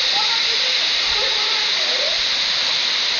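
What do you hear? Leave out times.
Waterfall pouring down a rock face into a shallow pool: a steady rush of falling water.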